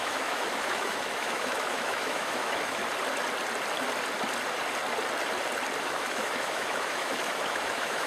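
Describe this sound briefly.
A shallow, boulder-strewn river rushing and rippling over stones, a steady hiss of running water.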